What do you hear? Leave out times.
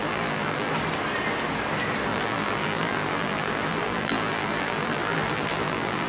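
Chicken chow chow gravy, thickened with cornflour, simmering in a wok: a steady bubbling hiss with now and then a sharp pop of a bursting bubble.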